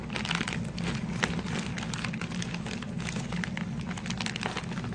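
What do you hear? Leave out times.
Plastic shipping mailer crinkling and crackling as it is pulled open and off a cardboard box, in irregular bursts of rustle, over a steady low hum.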